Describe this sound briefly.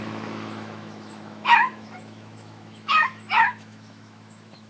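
An Eagle crop-duster's engine noise fading away as the low-flying plane passes overhead and recedes.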